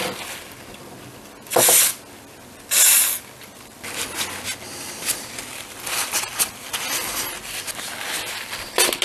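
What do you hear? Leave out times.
Paper towel rustling, crumpling and tearing in short bursts while old oil is wiped off the small parts of a rotary-vane compressor.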